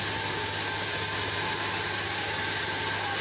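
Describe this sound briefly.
Homemade band sawmill running steadily, its blade sawing lengthwise through a large log, with a constant hum from the drive.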